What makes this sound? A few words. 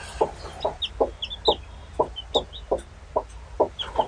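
chicken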